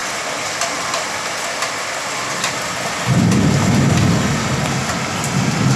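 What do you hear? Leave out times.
Heavy rain falling, with many small drop ticks, over floodwater rushing along a street.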